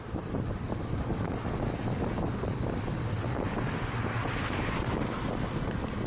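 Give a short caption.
Wind noise on a bicycle-mounted camera's microphone over road rumble, broken by many short rattling knocks from bumps in the road.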